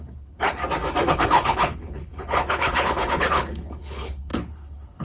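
Jeweler's hand file rasping across the top of a tufa-cast sterling silver ring, filing the raised water-wave design to bring it out. It comes in three or four runs of quick back-and-forth strokes with short pauses between, the last one brief, near the end.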